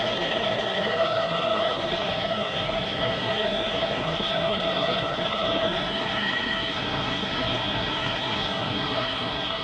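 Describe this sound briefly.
Helicopter cabin noise in level flight.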